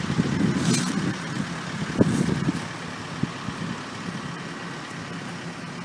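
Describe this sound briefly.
An engine running steadily at idle, a constant low drone.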